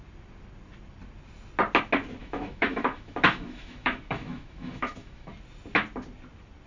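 Long thin wooden rolling pin (oklava) knocking and clicking against a wooden board as baklava dough is rolled out. Irregular sharp knocks begin about one and a half seconds in, in quick clusters, with a last one near the end.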